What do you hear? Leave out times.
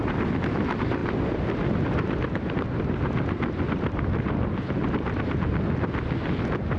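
Rushing wind buffeting the helmet camera's microphone in a steady, heavy roar as a tandem skydiver descends under an open parachute.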